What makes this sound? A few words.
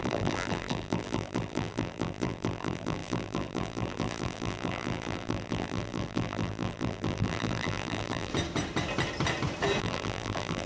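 hydraulic breaker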